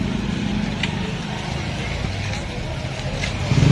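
Busy street market ambience: a low rumble of traffic under people talking nearby. A voice gets louder about three and a half seconds in.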